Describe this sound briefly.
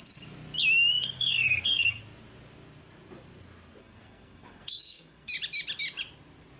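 Orange-headed thrush (anis merah) singing.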